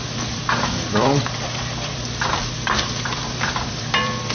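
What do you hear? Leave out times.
Onions and garlic frying with a soft sizzle in an enamelled cast-iron Dutch oven.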